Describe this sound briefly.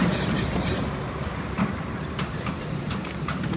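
Hydraulic excavator's diesel engine running steadily while its bucket tears into the building, with repeated clanks and crashes of concrete and sheet-metal debris.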